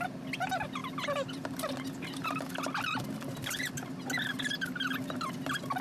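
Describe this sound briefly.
Homemade glue-and-borax slime being kneaded by hand on a plate, squelching in a quick, irregular run of sticky clicks and little squeaks as food colouring is worked in.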